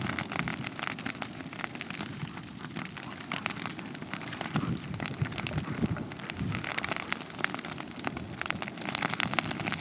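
Dry little bluestem grass burning as a pasture fire, with a dense, steady crackling from the advancing flame front. A low rumble builds near the end.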